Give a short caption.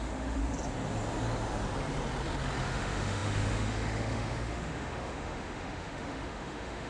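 Street traffic noise.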